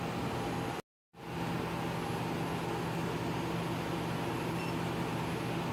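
Laminar flow hood blower running with a steady hum and airy hiss. The sound drops out completely for a moment about a second in, then carries on unchanged.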